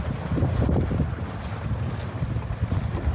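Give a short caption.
Wind buffeting the microphone over open water, a steady low rumble.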